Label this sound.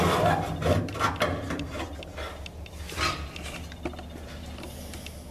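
work light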